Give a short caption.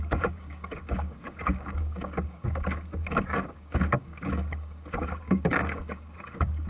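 Small waves slapping and knocking irregularly against the hull of a small fiberglass boat that is not under power, over a steady low rumble.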